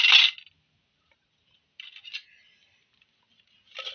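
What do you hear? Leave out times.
A kitchen knife slicing a lime over a clay mortar, the cut pieces dropping in: about five short clinks.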